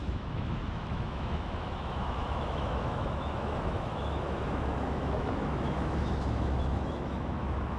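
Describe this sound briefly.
Steady road traffic noise: a continuous low rumble of vehicles and tyres on the road.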